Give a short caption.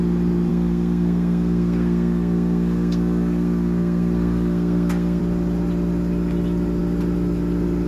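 Steady mechanical hum of a refrigerated display freezer's compressor and fans, a few low tones held unchanged throughout, with a couple of faint clicks.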